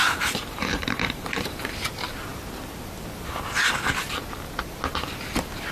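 Pages of a K-pop album photobook being turned by hand: faint paper rustles and swishes in a few short bursts, with some light clicks.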